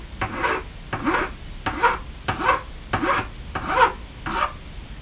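Hand strokes of a fine file over a zinc-alloy (Zamac) lathe half nut, a steady run of scraping strokes roughly two a second that stop near the end. The file is dressing burrs and easing the lead-in to the nut's threads.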